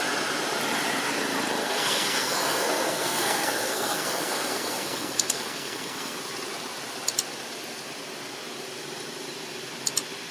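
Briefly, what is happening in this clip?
A passing road vehicle.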